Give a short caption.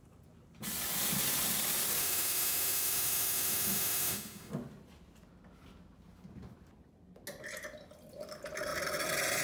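Rancilio S27 espresso machine's pump humming steadily while the shots pour.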